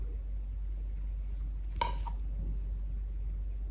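A single sharp tap about halfway through, a brief knock of a hard object with a short ring, over faint room tone.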